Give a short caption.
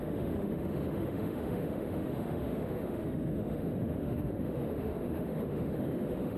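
Loud, steady wind rumble as the airflow of a paraglider flight buffets a small camera's microphone.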